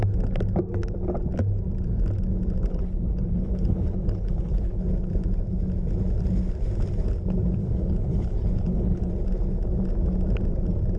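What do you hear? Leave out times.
Steady rumble of a cyclocross bike being ridden hard over rough off-road ground: tyre noise and frame rattle.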